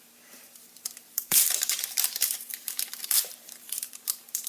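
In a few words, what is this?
plastic packaging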